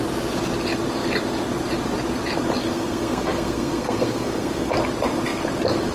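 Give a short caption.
Close-miked eating sounds: chewing a mouthful of garlic noodles lifted with chopsticks, with scattered small clicks and mouth noises over a steady low hum.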